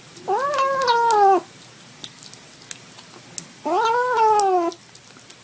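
A kitten meowing twice, each call about a second long, rising then falling in pitch. Faint clicks of eating wet food come in between.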